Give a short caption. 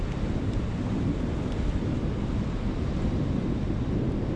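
Steady wind rumble on the microphone over surf washing onto a rocky reef, a constant low noise with no separate events.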